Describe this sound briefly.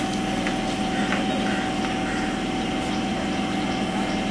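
A standing electric multiple-unit (EMU) local train humming steadily with a level whine from its electrical equipment.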